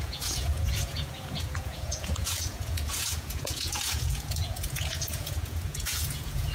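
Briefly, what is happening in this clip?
Scattered light clicks and rustles of cats climbing through the branches and leaves of a tree, over a steady low rumble.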